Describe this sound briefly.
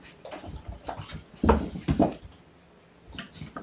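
Kittens playing: irregular knocks, thumps and rustles as they run and jump among toys, a cat tree and a cardboard scratcher.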